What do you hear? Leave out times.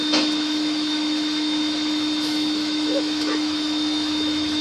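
Ryko Softgloss Maxx soft-touch car wash running in its bay, heard through the car's windshield: a steady whirring buzz with one strong humming tone.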